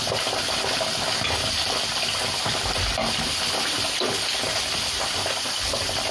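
Chicken drumsticks deep-frying in hot oil in a pan: a steady sizzle and bubbling. A metal slotted skimmer lifts the pieces out, with about five sharp clicks, the loudest a little past two and a half seconds in.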